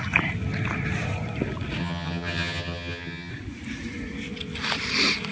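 Rustling and scraping of a hand working through wet mud and dead grass while digging a wapato tuber out by hand. Over it runs a low rumble of handling noise on the phone.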